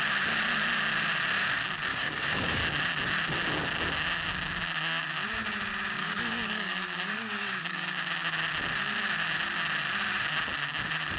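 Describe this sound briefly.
Brushless motors and propellers of an SK450 quadcopter in flight, heard from a camera mounted on the frame: a loud, steady drone with a whine above it.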